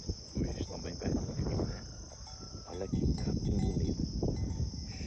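Steady high chirring of insects in the grass, with irregular low rustles and crunches underneath.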